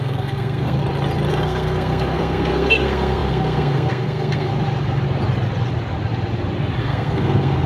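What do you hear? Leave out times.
Motorcycle engine running steadily at low speed in slow city traffic.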